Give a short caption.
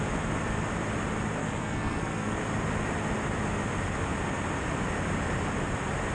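Light aircraft in flight heard from a wing-mounted camera: a steady rush of airflow over the microphone with the drone of the piston engine and propeller underneath.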